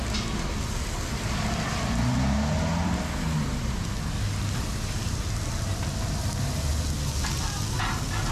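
Steady street traffic rumble, with a passing vehicle's engine rising and falling about one and a half to two and a half seconds in. Under it is a faint hiss from a raw T-bone steak starting to sizzle on a hot ridged griddle, and a few light clicks come near the end.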